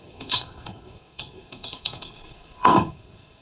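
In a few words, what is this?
computer clicks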